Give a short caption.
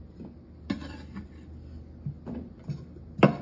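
Kitchen knife cutting Charentais melon wedges on a bamboo cutting board.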